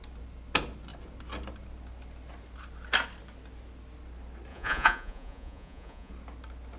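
Three sharp clicks, about two seconds apart, as crimped spade connectors are pulled off and pushed onto the terminal tabs of an oven timer module while it is handled, over a faint steady low hum.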